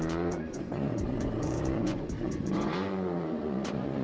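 Car engine revving: the pitch climbs and drops again several times, with the biggest rev about three seconds in.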